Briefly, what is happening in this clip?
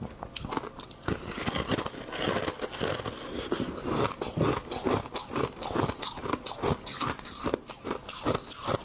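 Thin sheet of ice being bitten and chewed close up: a near-continuous run of sharp crunches, snaps and crackles as the teeth break through it.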